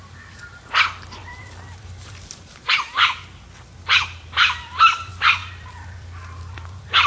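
Chihuahua barking at a deer: about eight short barks, some single and some in quick runs of two or three, with pauses between the groups.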